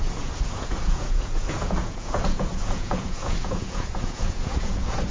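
Whiteboard eraser rubbing back and forth across a whiteboard in quick repeated strokes, wiping off marker writing.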